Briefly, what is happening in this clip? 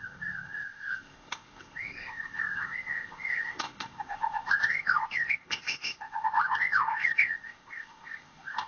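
White-rumped shama (Borneo murai batu) singing a continuous stream of short whistled notes that glide up and down in pitch.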